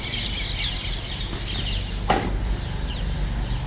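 Many small birds chirping in the trees, densest in the first half. A single sharp smack of a badminton racket hitting the shuttlecock about two seconds in.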